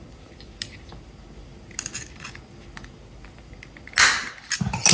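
Small screwdriver prying at the plastic battery cover of a Lexus smart key fob: faint scrapes and ticks, then a sharp plastic snap about four seconds in, followed by a few more clicks.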